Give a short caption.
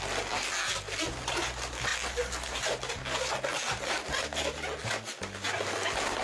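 Long latex modelling balloons being handled and twisted into pinch twists, with irregular squeaks and rubbing of the rubber.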